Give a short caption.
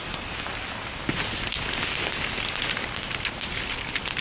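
Small fire of split Douglas fir kindling crackling: irregular sharp pops and snaps, some much louder than others, with a couple of stretches of soft hiss.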